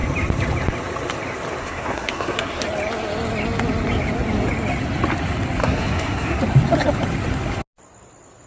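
Penguins walking on a concrete path: a steady noisy background with scattered clicks and taps. It cuts off suddenly about eight seconds in, leaving near silence.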